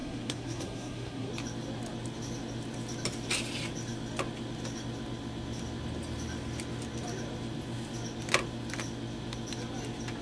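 Small clicks and taps of a screwdriver and fingers working on a smartphone's plastic frame and logic board, a few scattered clicks with the sharpest about eight and a half seconds in, over a steady low hum.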